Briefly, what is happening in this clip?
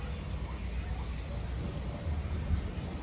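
Wind blowing, rumbling on the microphone, with faint scattered bird chirps over it.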